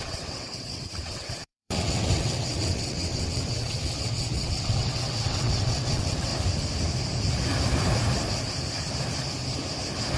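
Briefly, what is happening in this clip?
Steady outdoor ambience: an even high-pitched buzz over a low rumble.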